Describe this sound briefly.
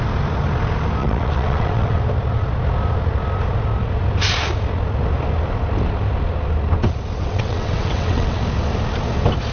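Heavy diesel truck engine running steadily.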